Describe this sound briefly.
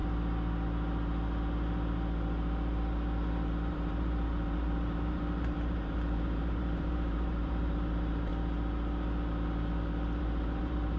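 Diesel engine of a mid-size excavator running steadily.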